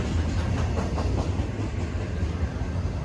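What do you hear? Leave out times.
Double-stack intermodal freight train's container well cars rolling past: a steady rumble of steel wheels on the rails.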